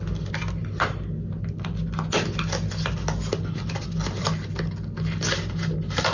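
Small cardboard product box being opened by hand: scattered scrapes, taps and crinkles of the card, with a few sharper snaps as the end flap is worked open.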